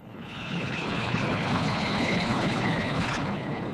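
Jet aircraft flying past: a loud, steady roar that fades in quickly, with a high whine slowly falling in pitch.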